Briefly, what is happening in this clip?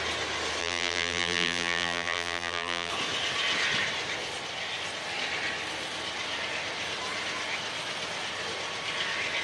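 Freight train of tank cars rolling past close by: steady rolling rumble and rattle of steel wheels on rail.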